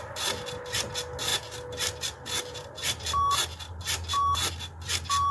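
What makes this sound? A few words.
mini trampoline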